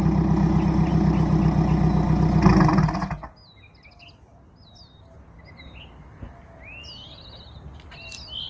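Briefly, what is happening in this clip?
Subaru WRX's FA20DIT turbocharged flat-four idling steadily through Tomei unequal-length headers, a Cobb catted J-pipe and a Carven cat-back exhaust, heard at the tailpipes.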